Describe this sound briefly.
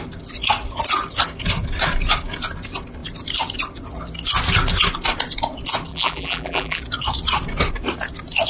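Crisp fried potato chips being bitten and chewed close to the microphone.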